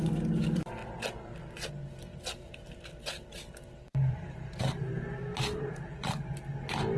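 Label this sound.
slime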